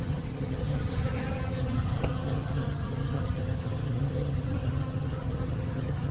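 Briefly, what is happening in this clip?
Honey bees buzzing steadily around extracted honey frames, where they are feeding on the leftover honey; a continuous, slightly wavering hum of several bees' wingbeats.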